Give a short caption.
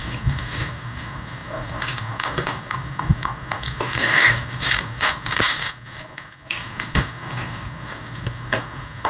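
Sticky slime being stretched, pulled and squeezed by hand, giving a run of soft wet clicks and crackling pops.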